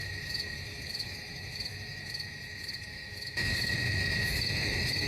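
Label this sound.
insect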